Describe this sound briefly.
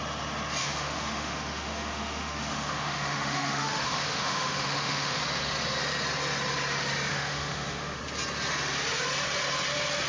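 Engine of a homemade straw-gathering machine built from an old harvester, running steadily, with a higher whine that glides up and down in pitch now and then.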